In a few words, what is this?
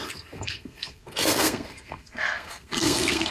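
slurping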